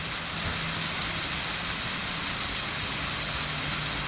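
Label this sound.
fountain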